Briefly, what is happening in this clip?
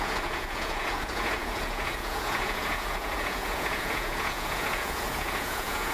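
Big Thunder Mountain Railroad mine-train roller coaster rolling along its track, heard from on board: a steady rumble and rattle of the cars and wheels.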